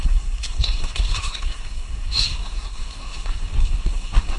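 Kayak paddle blades dipping into calm water with several short splashes, over a steady low rumble.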